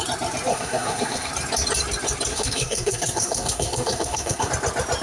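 Tractor engine running with a steady rapid beat, growing louder and rougher about two seconds in.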